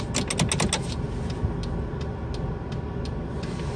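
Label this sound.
hazard flasher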